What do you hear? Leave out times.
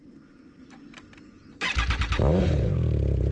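A Triumph Trident 660's inline three-cylinder engine, breathing through a GPR full exhaust with its dB-killer baffle removed: a few faint clicks.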